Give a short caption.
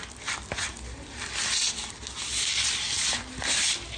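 Spatula stirring and scraping a thick brownie mixture of melted butter, sugar, flour and cocoa in a bowl: irregular scraping strokes with a few sharp clicks.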